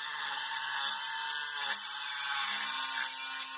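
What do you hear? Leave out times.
Hand work on a metal bike rack: quiet scraping and small clicks of tools on bolts.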